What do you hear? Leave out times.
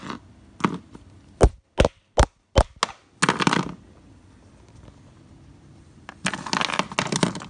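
Handling noise as plastic toys and the phone are moved about: rustling, scraping and knocks.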